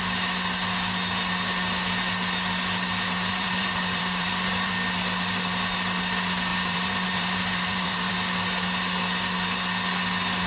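Electric mixer motor running at a steady speed, mixing sugar paste (fondant) with colouring, with a constant hum. A brief knock comes right at the end.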